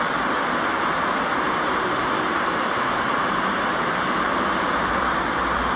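Pink noise played loud through a bare BMA L8040 New 8-inch speaker driver as a test signal for an SPL measurement: a steady hiss, strongest in the upper mids and thin in the bass.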